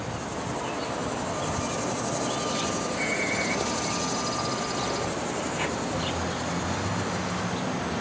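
Outdoor ambience: a steady high insect buzz with a few short bird chirps, and a low rumble that swells toward the end.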